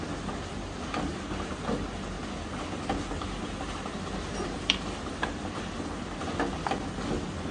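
Light clicks and taps of tiny metal trays and a miniature toy fridge being handled, the trays set down on a wooden block, with one sharp click about five seconds in.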